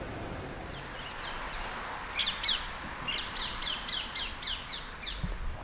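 A songbird singing a quick run of high, down-slurred notes, strongest from about two to five seconds in, over steady faint background noise.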